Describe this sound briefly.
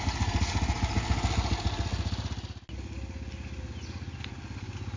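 Small step-through motorcycle engine running as it is ridden, heard across several cuts.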